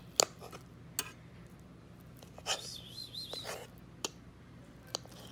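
Metal fork scraping and tapping on a plate while cutting boiled egg and noodles, with a few sharp clinks and a short high squeak about two and a half seconds in.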